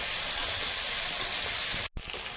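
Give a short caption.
Potato wedges sizzling as they fry in hot oil in a wok, with occasional scrapes and taps of a metal spatula stirring them.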